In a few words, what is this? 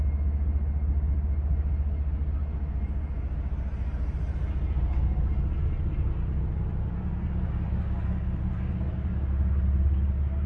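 diesel locomotive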